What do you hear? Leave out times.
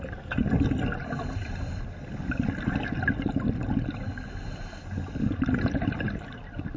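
Scuba diver breathing through a regulator underwater.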